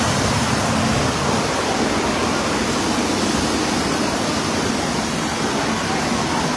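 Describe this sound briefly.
Steady rushing and splashing of water pouring from an indoor pool's overhead falling-water pipes and spouts.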